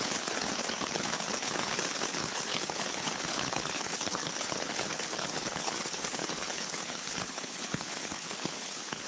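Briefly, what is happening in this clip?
Heavy rain falling steadily, pattering on a nylon tarp and tent fly.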